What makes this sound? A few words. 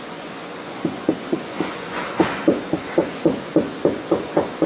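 mallet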